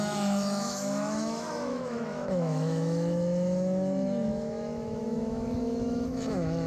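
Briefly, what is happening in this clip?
Two drag-race cars, a Nissan and a Toyota Sprinter, accelerating hard down the strip.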